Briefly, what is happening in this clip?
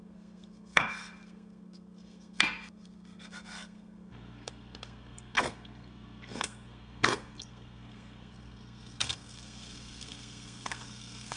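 A few separate knocks and taps of kitchen work.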